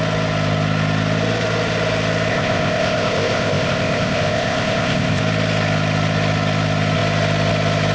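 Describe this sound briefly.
The engine of a Yanmar GP10 ten-row riding rice transplanter runs steadily as the machine works through a flooded paddy, growing louder as it comes closer. Its note steps up and down a few times.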